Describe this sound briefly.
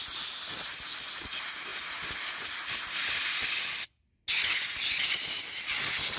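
Compressed-air blow gun hissing as it blasts dirt off a motorcycle engine and frame.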